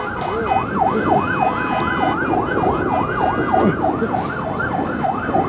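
Fire truck siren in a fast up-and-down yelp, about three sweeps a second, over the noise of a crowd on the shore.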